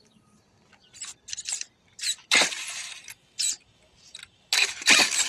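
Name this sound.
RC car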